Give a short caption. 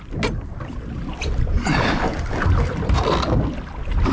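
Wind buffeting the microphone and water slapping against the hull of a small boat, in uneven gusts, with scattered knocks from handling the rod.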